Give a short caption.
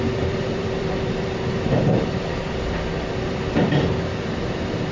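Kintetsu 22000 series ACE train running, heard from the rear car's deck.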